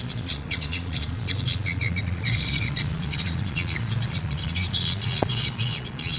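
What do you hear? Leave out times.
Many swiftlets twittering in quick, dense high chirps as they circle a swiftlet house, mixed with the building's recorded swiftlet lure call, over a low steady hum.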